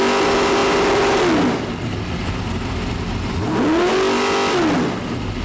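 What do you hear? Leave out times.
Chevy 327 small-block V8 crate engine with a roller camshaft, running on an engine run stand.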